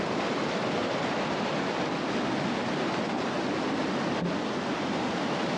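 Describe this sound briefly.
Fast-flowing creek rushing over a small concrete spillway: a loud, steady roar of falling, churning water.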